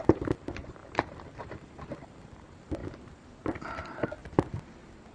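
Irregular light clicks and taps of small headset parts and screws being handled during assembly, with a short rustling scrape about three and a half seconds in.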